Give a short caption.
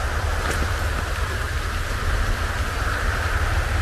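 Light rain falling steadily, a soft even patter with a few faint drop ticks, over a low steady rumble.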